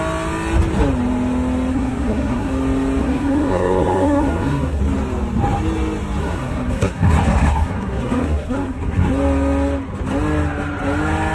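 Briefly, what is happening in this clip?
A rally car's engine heard from inside the cabin under hard acceleration.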